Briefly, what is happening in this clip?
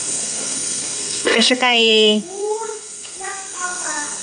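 High-pitched children's voices over a steady background hiss.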